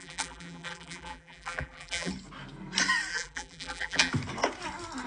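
Golden retriever panting.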